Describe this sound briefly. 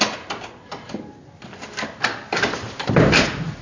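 A hotel room door being opened: a string of clicks and knocks from the handle and lock.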